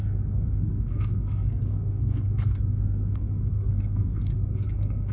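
Chewing and mouth sounds of a person eating a forkful of finely chopped pulled pork, with scattered soft clicks, over a steady low hum.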